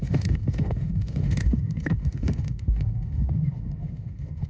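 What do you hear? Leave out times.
Muffled low rumble of water moving against a camera held underwater.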